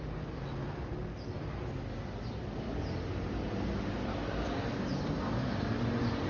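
City street traffic: a steady hum of vehicle engines that grows slightly louder, with a few short high chirps now and then.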